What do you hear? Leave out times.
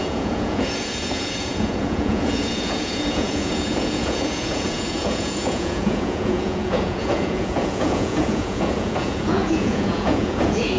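205-series railcars rolling slowly past on a delivery run, wheels clacking over the rail joints.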